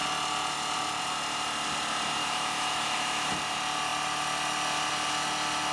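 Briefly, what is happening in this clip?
Steady drone of an engine-driven machine running at constant speed.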